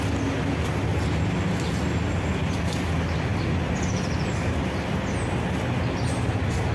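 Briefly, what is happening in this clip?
Steady traffic noise with a low hum, with a few short bird chirps scattered through it.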